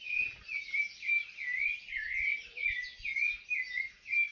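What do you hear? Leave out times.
Small songbirds singing in bursts of fast, high twittering and warbling.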